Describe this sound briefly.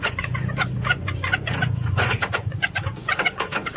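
Serama bantam chickens clucking in a series of short calls.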